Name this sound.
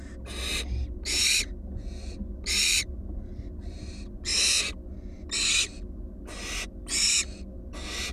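barn owl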